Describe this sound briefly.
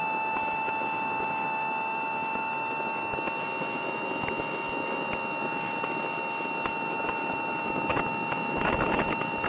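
Easy Star 2 model plane's electric motor and pusher propeller running at steady throttle, a constant high whine, heard from the onboard camera with air rushing past.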